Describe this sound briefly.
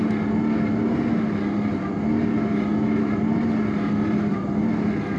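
A motor running with a steady hum that wavers slowly up and down in pitch.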